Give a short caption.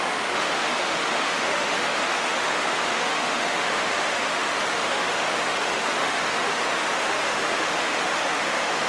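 Mountain stream rushing down small cascades over boulders: a steady, loud rush and splash of white water.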